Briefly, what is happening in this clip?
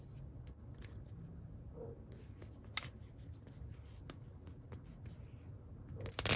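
Hands tearing and peeling the crinkly plastic wrap off an L.O.L. Surprise Mini Sweets ball.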